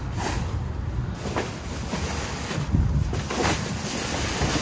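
Plastic trash bags and cardboard rustling and crinkling in short swishes as a reach-grabber pulls at them inside a dumpster, over a steady rumble of wind on the microphone.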